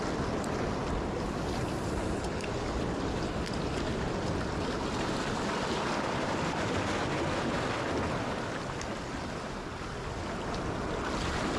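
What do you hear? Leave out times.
Small sea waves washing and breaking against jetty rocks, with wind on the microphone.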